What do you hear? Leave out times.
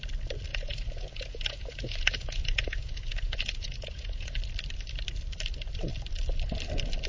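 Underwater water noise: a steady muffled rumble and hiss with many scattered small clicks and crackles, and now and then a brief gurgle that slides down in pitch.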